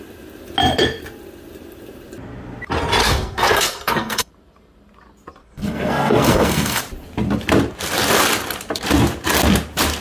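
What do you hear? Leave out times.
Kitchenware being handled: containers, dishes and utensils knocking and clinking one at a time.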